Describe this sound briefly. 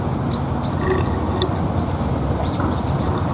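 Small birds calling in many short, high chirps over a steady low background rumble.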